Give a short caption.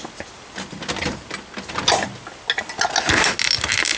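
Scattered metallic clicks and clinks as a heavy vintage padlock is handled and clamped into a small bench vise.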